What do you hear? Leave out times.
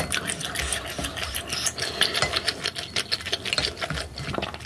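Close-miked eating sounds: a wooden spoon repeatedly clinking and scraping in a ceramic bowl of rice-cake and dumpling soup, with the broth sloshing, and the eater chewing in between.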